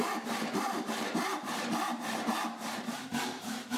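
Handsaw cutting through a wooden board: a steady run of quick, even rasping strokes as the teeth bite the wood.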